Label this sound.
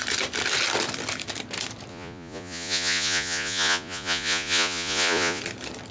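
card pack wrapper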